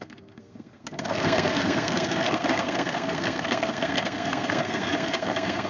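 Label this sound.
meat mincer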